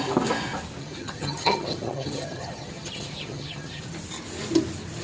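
A few light metallic clinks and knocks from handling the mill's drive belt and pulley, with faint bird chirps in the background.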